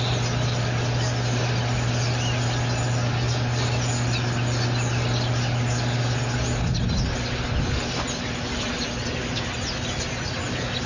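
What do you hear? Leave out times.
Many small birds chirping over a steady low hum.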